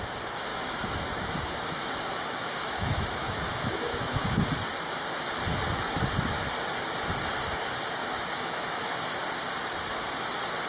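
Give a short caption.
Fine hail and graupel falling steadily on roofs and ground, a dense even hiss.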